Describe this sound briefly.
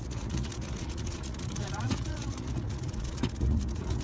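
Steady low road and engine rumble inside a moving Jeep Renegade's cabin. A few short snatches of a voice come through over it.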